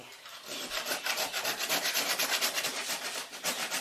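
A piece of ram's horn being grated on the finest side of a metal box grater into powder, a dry rasping in quick, even strokes at about five a second, starting about half a second in.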